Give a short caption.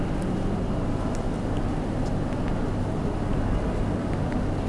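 A steady low hum and rumble of room background noise, with a few faint clicks.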